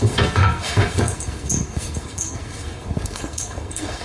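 A corgi worrying and shaking a stuffed plush toy cow, with short dog noises and soft thumps and rustles from the toy. These come in an irregular cluster over the first second and a half, with a few more near the end.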